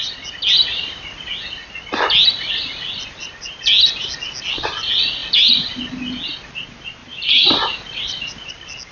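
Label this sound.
bird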